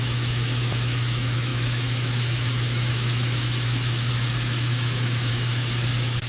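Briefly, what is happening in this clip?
Shrimp and diced vegetables sizzling steadily in hot oil in a stainless steel pan, over a steady low hum.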